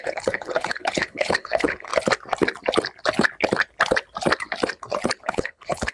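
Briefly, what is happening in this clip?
A dog lapping liquid food from a plate.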